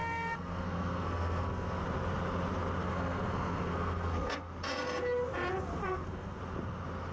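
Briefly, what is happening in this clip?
Gradall G660E excavator's Cummins six-cylinder diesel engine running steadily.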